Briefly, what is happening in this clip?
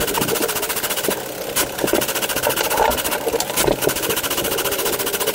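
LEGO Mindstorms EV3 plotter's motors running faintly in a fast, even pattern of tiny ticks, sped up by fast-forwarding. A few louder clicks come through.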